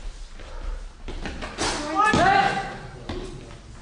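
A sharp knock, then a short, loud shout about two seconds in, echoing in a large sports hall, over a low murmur of voices.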